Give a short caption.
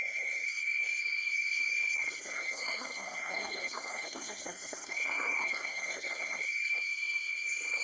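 Rotary tool running at high speed with a steady high whine that sags briefly now and then under load, as its small wheel works over the steel jaws of needle-nose pliers to clean them.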